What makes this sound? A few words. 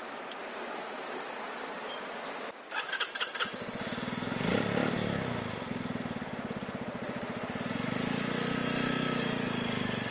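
motorcycle engine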